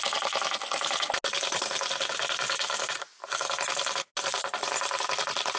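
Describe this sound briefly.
Fast, continuous clinking rattle of a utensil beating dalgona coffee mixture against the inside of a ceramic mug, played back at triple speed. The rattle drops out briefly a few times.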